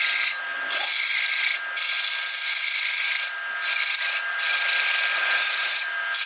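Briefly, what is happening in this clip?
Wood lathe running with a steady whine while a hand-held chisel cuts the spinning wooden cup blank. The cutting hiss breaks off briefly many times as the tool is eased on and off the wood.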